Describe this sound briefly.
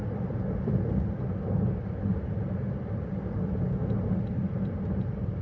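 Steady, low road and engine noise of a vehicle driving along a highway.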